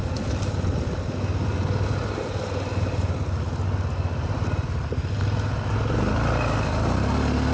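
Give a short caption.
Honda ATV engine running while the quad is ridden, a steady low drone that rises and eases with the throttle.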